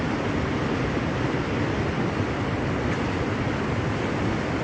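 Wind buffeting the phone's microphone: a steady rushing noise with a rough, fluttering low rumble.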